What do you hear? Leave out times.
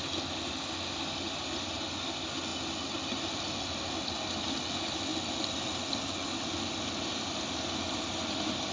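Case IH sugarcane harvester running steadily as it cuts cane and blows it into a ten-wheel truck driving alongside, the truck's engine running with it. The noise grows steadily louder as the machines come closer.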